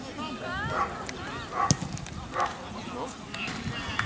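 Short shouts and calls from football players and spectators, with two sharp knocks near the middle, the second a little under a second after the first.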